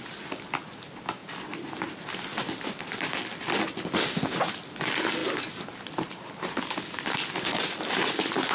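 Mailing package crinkling and tearing as it is opened, a run of irregular short crackles and rustles.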